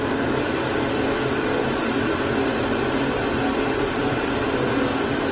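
A steady mechanical whirring hum with an even hiss, unchanging in level.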